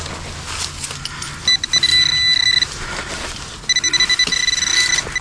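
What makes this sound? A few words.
pinpointer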